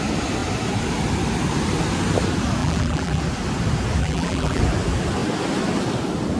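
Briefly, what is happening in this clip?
Surf washing up onto a sandy beach as a steady rushing wash, with wind buffeting the microphone.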